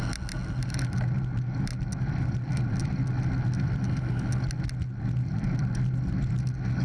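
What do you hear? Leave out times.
Wind rushing over a bike-mounted action camera during a fast road-bike ride, a steady low rumble with scattered clicks and knocks.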